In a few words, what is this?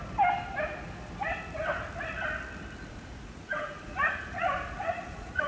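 hound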